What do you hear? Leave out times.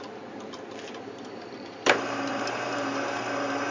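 A few light clicks and taps.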